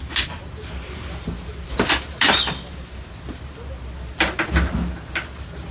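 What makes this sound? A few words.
tent pole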